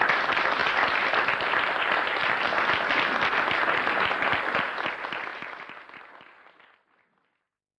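Audience applauding, a dense crowd of hand claps that starts abruptly at the close of a speech and fades out near the end.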